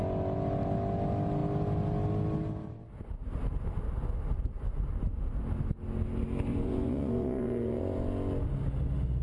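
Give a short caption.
Audi B8 S5's 4.2-litre V8 with test pipes in place of the catalytic converters and a 2.5-inch stainless cat-back exhaust. It holds a steady note at the drag strip start line.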